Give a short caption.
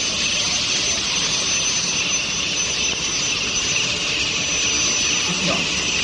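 Steady machine noise of a running long-bar induction hardening and tempering line: a loud even hiss with a thin, high, steady tone over it.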